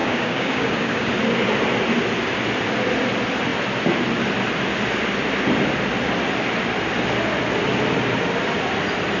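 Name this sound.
fan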